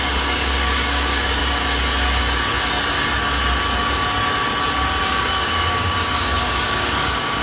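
CNC wood lathe running with a wooden blank mounted between its centres: a steady machine hum with several high, steady whining tones. The deep low hum eases off about two and a half seconds in.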